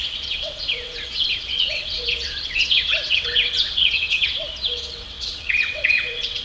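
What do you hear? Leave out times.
A chorus of songbirds singing with many overlapping chirps and trills.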